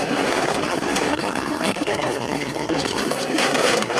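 A car running off the road through brush: a continuous rushing noise with many sharp slaps and scrapes as branches and foliage strike the windshield, thickest near the end.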